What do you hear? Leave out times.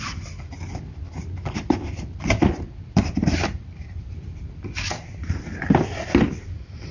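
Cardboard product box being opened by hand: scattered scraping, rustling and tearing of the packaging and its tab.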